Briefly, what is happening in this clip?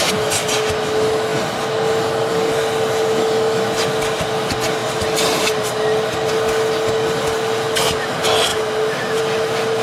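Giraffe Tools wall-mounted retractable vacuum running with a steady whine, its nozzle brushing and scraping over a leather car seat in short strokes.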